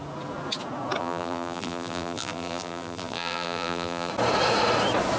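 A few faint, sharp clicks and light handling noise as a camera on a tripod is switched on and handled, over a low steady background hum; the handling grows a little louder for the last couple of seconds.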